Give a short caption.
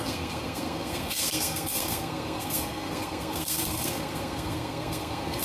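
Kitchen knife scraping and cutting the papery skin off an onion.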